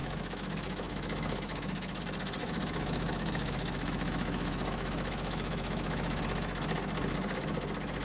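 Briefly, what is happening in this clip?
Pullmax reciprocating metal-shaping machine running steadily, its shrinking dies rapidly working a sheet-metal flange to shrink it; a quiet, continuous mechanical chatter over a low motor hum.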